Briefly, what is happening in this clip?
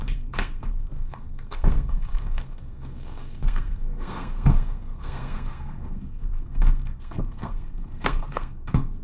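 Upper Deck hockey card box being opened and foil card packs torn open, the wrappers crinkling and tearing in short bursts, with light clicks and knocks as cards and packs are handled.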